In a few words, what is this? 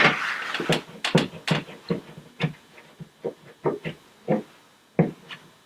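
gun parts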